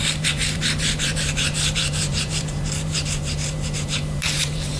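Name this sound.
reed scraping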